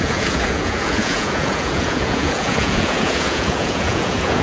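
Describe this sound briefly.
Ocean surf breaking and washing up the shore in a steady rush of foam, with wind buffeting the microphone.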